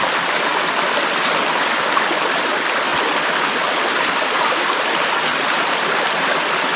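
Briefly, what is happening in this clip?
Shallow rocky creek flowing over stones: a steady rush of running water that starts suddenly out of silence.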